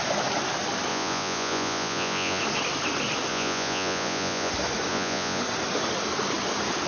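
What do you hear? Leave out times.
Shallow rocky stream running over stones: a steady, even rush of water.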